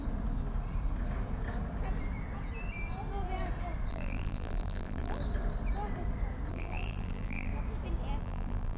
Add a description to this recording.
The change between clearing areas and young wood stands, between light and shade, characterises the image of the nature experience area Moorwiese (slightly more than 5,000 m²). This pilot area was created in close cooperation with the Pankow Youth Welfare Office and the Spielkultur Berlin-Buch association. It is located in the immediate vicinity of the Buch S-Bahn station, adjacent to an adventure playground and offers families and children variety in the direct vicinity of the large housing estates. Together with the adjacent open landscape and in the vicinity of the adventure playground, this nature experience area has a special attraction for children. The Moorwiese nature experience area was opened in September 2016. (Sony PCM D50, DPA4060)